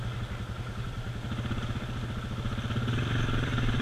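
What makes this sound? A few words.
motorcycle engine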